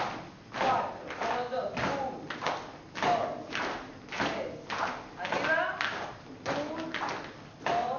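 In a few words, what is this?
dancers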